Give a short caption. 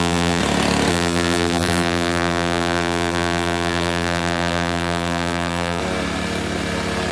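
Honda UM2460 walk-behind rotary mower running steadily under load as it cuts grass.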